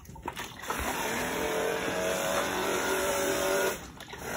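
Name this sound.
sprayer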